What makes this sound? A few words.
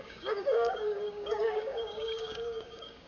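dog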